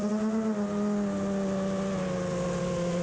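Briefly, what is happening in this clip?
FPV quadcopter's brushless motors and propellers, picked up by the onboard camera: a steady whine whose pitch rises and falls as the throttle changes.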